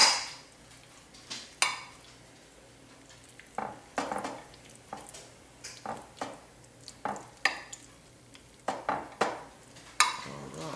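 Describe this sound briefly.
Metal utensils clinking and scraping against a glass mixing bowl and glass Pyrex baking dishes while cheese filling is scooped and spread.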